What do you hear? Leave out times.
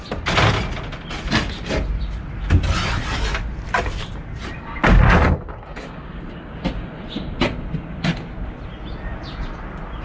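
Hand demolition of wooden boards with a pry bar: scattered knocks and scrapes of metal on wood.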